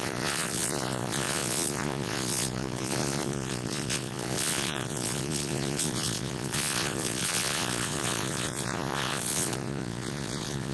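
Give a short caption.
Hands scooping, pouring and pressing dry sand-cement dust and grit: a continuous gritty rustling and crunching, with a few sharp ticks.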